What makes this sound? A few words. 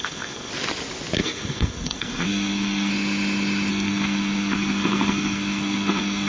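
zoom motor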